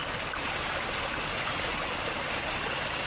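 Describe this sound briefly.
Steady, even rushing hiss of running water.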